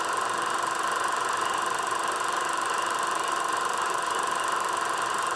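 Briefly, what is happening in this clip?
Eiki 16mm sound projector running: a steady mechanical whir of the film transport, with a steady high-pitched tone over it.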